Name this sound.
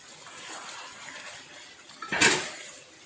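stirring spatula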